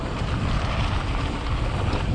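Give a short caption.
Wind rushing over the microphone of a camera riding down a mountain-bike trail, mixed with knobby tyres rolling on dirt. It swells and eases as the speed changes, with a few short knocks from bumps.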